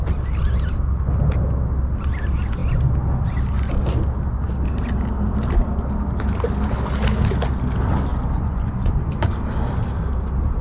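Water sloshing and splashing around a small skiff as a hooked black drum is fought at the surface beside it, over a steady low rumble of wind on the microphone. A single sharp knock comes about five and a half seconds in.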